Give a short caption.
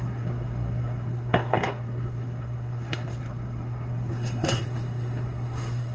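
A few separate clinks and knocks of kitchen utensils and dishes.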